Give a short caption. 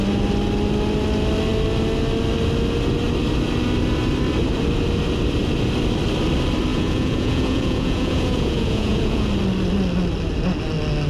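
Norma M20F sports-prototype engine heard from the open cockpit at speed, over a steady rushing noise.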